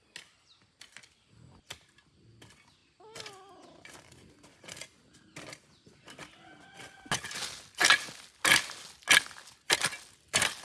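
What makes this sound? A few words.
chopping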